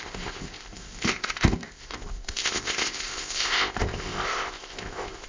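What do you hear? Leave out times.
Blocks of gym chalk dusted with cornstarch crushed and crumbled by hand: a close, continuous run of crunches and crumbles.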